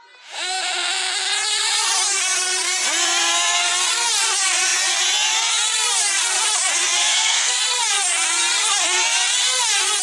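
Small diesel engines of three F2C team-race control-line models start about half a second in and then run flat out at a high-pitched whine. The pitch wavers up and down over and over as the models circle the pilots.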